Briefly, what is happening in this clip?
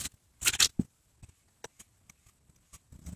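Manual lever-action grease gun being worked on the grease fitting of a new outer tie rod end: scattered small metallic clicks and scrapes from the coupler and lever.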